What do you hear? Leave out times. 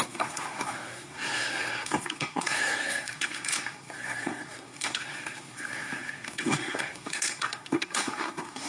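A screwdriver working the metal terminal screws of a GFCI receptacle to free the ground wire, with the plastic receptacle being handled: irregular clicks and ticks, and short stretches of scraping.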